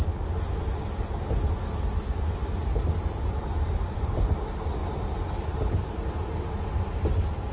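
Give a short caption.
Steady low road rumble of a car at highway speed, heard from inside the cabin, with a few sharp knocks.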